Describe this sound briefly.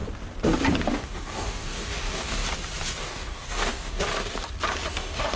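Trash being rummaged through in a dumpster: irregular rustling, crackling and knocks of bags, cardboard and loose items being handled, over a steady low rumble.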